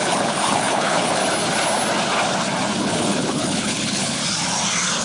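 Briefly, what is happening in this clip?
Gas turbine helicopter engine fitted in the back of a minivan, running loud and steady with a jet-like rush and a thin high whine.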